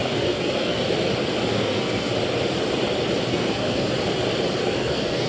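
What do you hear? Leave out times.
Steady rushing of a small creek waterfall, water pouring over a jam of logs and branches into a pool.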